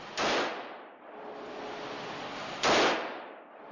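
Two gunshots about two and a half seconds apart, each sharp crack followed by a long echoing tail from the hard walls of an indoor firing range.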